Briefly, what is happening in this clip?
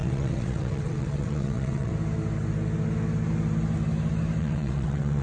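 A motor running steadily with a low, even hum that holds its pitch throughout.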